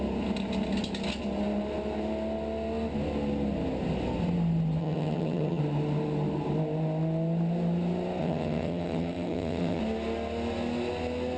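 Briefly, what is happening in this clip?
A race car's engine heard from inside the cabin at racing speed, loud and continuous.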